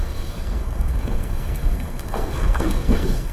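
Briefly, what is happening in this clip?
Steady low rumble of wind and water around a small open boat, with scattered small clicks and knocks as a fish is filleted on board.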